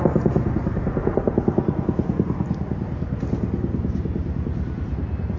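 A vehicle engine idling: a low, even, rhythmic throb that slowly fades over the few seconds.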